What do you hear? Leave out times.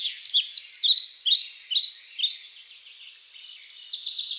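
A songbird singing in long phrases of rapid high trills and chirps, with short pauses between phrases.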